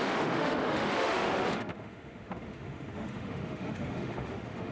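Heavy rushing water pouring down from a dam's outflow, a loud steady noise that drops off sharply about two seconds in to a quieter, continuing rush.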